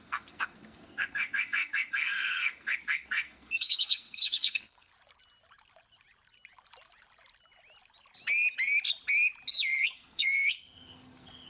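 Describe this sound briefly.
Small songbird singing in loud phrases of fast, rapidly repeated chirps and trills, four phrases with short pauses between them, and a few faint short calls in the gaps.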